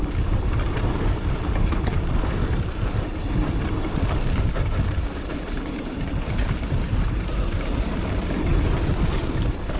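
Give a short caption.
Wind buffeting the camera microphone while a mountain bike rolls fast down a dirt trail, with the tyres and frame rattling.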